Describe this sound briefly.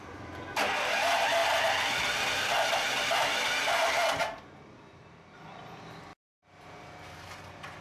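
Small air-cooled single-cylinder petrol engine of a 2.5 kVA portable generator running.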